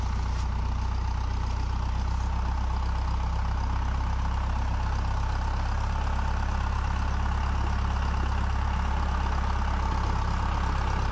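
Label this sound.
tractor engine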